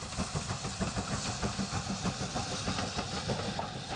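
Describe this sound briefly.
BR Standard Class 7 'Britannia' 4-6-2 steam locomotive 70013 running under steam with a train.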